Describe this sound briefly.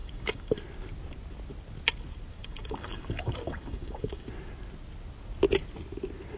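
Scattered, irregular sharp clicks and taps over a low rumble, from handling gear and a fish at the side of a kayak while a deeply set hook is worked out of a roosterfish's mouth.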